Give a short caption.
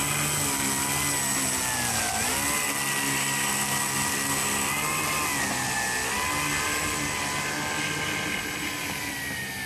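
Electric motor and propeller of a Dynam Albatros RC biplane running, a whine whose pitch dips and rises as the throttle is worked.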